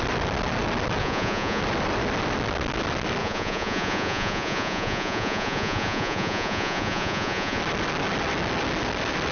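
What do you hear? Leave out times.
Honda four-stroke outboard driving a bass boat at speed, heard as a loud, steady rush of engine, water and wind.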